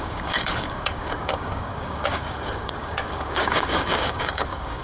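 Irregular sharp metal clicks and clinks of a socket wrench and extension working the 10 mm fuel-rail bolts loose.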